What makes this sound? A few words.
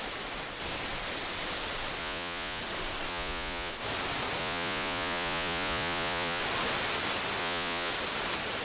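waterfall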